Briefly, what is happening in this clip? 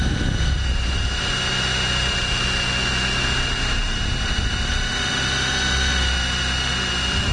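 RC helicopter's motor and rotors heard from a camera mounted on the helicopter itself.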